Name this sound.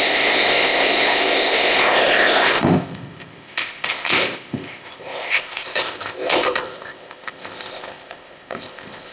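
torch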